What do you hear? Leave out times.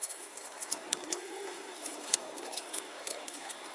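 Galvanized steel telescoping tent pole being worked by hand, the inner tube sliding in the outer with a thin scraping squeal that rises and falls in pitch, and a few sharp metal clicks.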